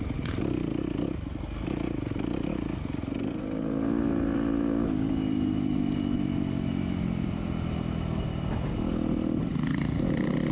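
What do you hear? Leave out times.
Single-cylinder enduro dirt bike engine running hard, its pitch rising and falling as the throttle is worked over rocky ground.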